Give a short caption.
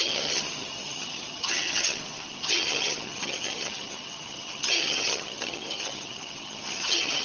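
A multihead combination weigher and vertical form-fill-seal packing machine running: a steady mechanical din.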